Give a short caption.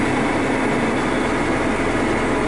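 John Deere 9410R tractor heard from inside its cab while driving: a steady, loud drone of engine and running gear with several held tones.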